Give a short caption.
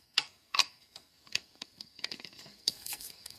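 Hard plastic toy pieces clicking and clacking irregularly.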